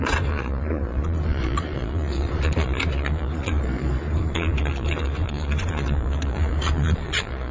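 Small clicks and clinks of little parts being picked through in a plastic box, over a steady low rumble.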